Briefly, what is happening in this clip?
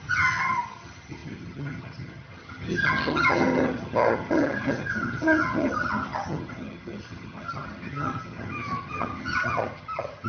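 Young puppies whimpering and yelping: short cries that fall in pitch, one early.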